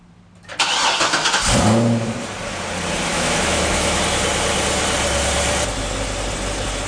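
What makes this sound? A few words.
car engine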